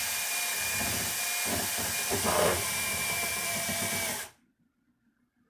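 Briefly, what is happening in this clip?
Handheld power drill spinning a paddle mixer to stir epoxy resin in a plastic mixing bucket.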